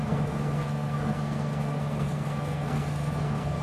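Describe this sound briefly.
Nippori-Toneri Liner car, a rubber-tyred automated guideway train, running at a steady speed along its elevated concrete guideway, heard from inside the car: a steady low drone with a fainter whine held level above it.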